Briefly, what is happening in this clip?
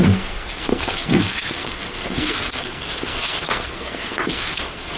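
Gloved hands handling and turning a raw woven pie-dough basket on a baking mat.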